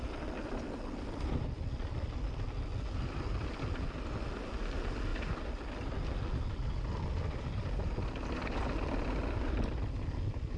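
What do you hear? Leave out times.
Wind buffeting an action camera's microphone while a mountain bike descends a dirt trail at speed, with steady low rumble and rattle from the tyres and bike over the rough surface.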